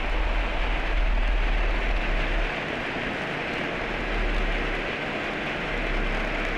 Valparaíso, Chile - Hapag-Lloyd ship, Valparaíso coast
1 December, 12:35